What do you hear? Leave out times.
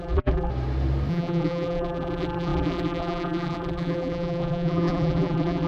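A vehicle engine running, its pitch rising several times as it speeds up.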